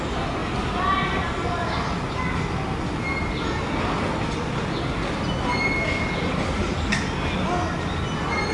Theater, Dnipro, Ukraine - Theater - Outdoors [Dnipro]